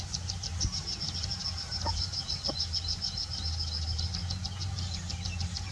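Outdoor ambience: a fast, high-pitched pulsing trill, about nine pulses a second, runs steadily over a low steady hum, with a few faint clicks.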